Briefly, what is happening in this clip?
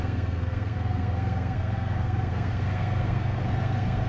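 Ski-Doo Expedition snowmobile running under way on a snowy trail, heard from on board the machine.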